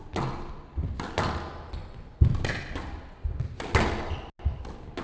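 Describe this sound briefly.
Squash rally.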